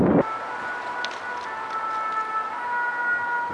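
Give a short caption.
Wheels of the passing 241P17 steam train squealing on curved track.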